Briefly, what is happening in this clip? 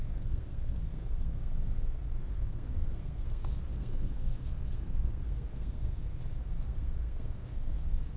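Soft scratching of a watercolour brush working on paper and in the paint palette, in a few short spells.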